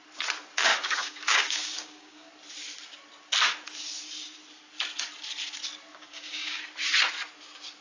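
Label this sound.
paper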